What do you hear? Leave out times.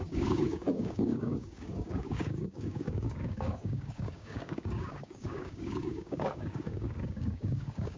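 Lions fighting, snarling and growling.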